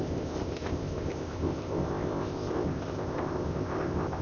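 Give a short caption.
Motorcycle riding at speed, its engine running under heavy wind rush on the microphone.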